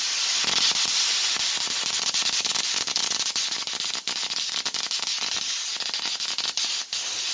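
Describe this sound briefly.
Velt Cut 60 air plasma cutter cutting thick steel.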